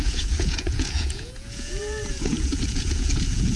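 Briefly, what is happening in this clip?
Mountain bike ridden over a rocky trail, heard from a mounted action camera. Wind rushes over the microphone while the bike rattles and knocks over rock.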